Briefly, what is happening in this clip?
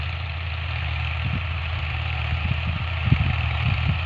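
New Holland 480S (Fiat 480) tractor's diesel engine running steadily under load while pulling a cultivator, growing gradually louder as it approaches.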